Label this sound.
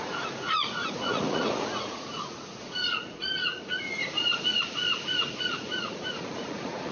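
sea waves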